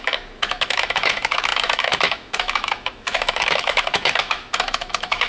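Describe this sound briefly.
Typing on an IBM M122 BattleCruiser keyboard with buckling-spring switches and PBT dye-sub keycaps. A few scattered clicks come first.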